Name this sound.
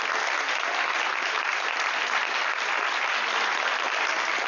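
audience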